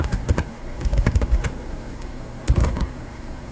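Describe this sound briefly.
Computer keyboard typing in short bursts of rapid keystrokes with brief pauses between them.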